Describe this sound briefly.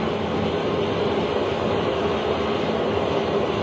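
A parked C-17 Globemaster III running on the ramp: a steady, loud drone with a constant hum.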